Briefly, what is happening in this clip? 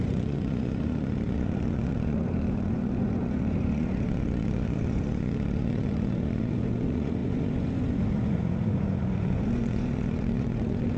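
Margay Ignite K3 kart engine running hard under load.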